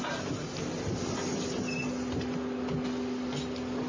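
Ride noise inside a moving bus: a steady engine hum with many small irregular rattles and knocks from the cabin.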